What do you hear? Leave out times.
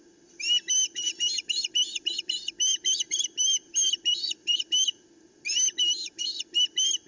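Ospreys calling at the nest.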